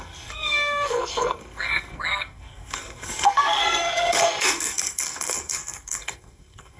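An infant's high-pitched squeals and babbling, with a few sharp knocks of plastic toys about halfway through.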